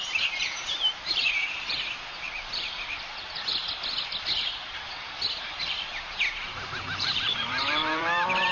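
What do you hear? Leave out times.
Birdsong: many small birds chirping and calling together.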